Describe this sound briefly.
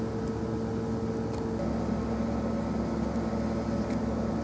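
Steady machine hum holding several steady tones.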